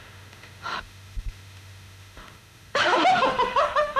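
A woman laughing hard in rapid pulses, breaking out about three seconds in after a quiet stretch with one short breath-like sound near one second.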